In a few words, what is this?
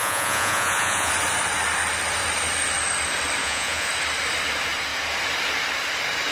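freight train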